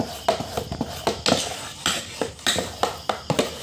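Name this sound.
spoon and bowl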